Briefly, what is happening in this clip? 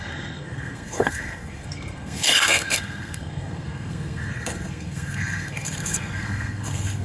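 Crows cawing in short, harsh calls.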